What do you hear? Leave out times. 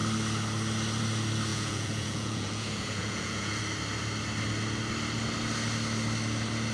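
Jet ski engine running at a steady, held pitch over a broad hiss.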